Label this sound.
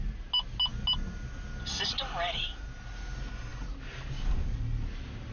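car engine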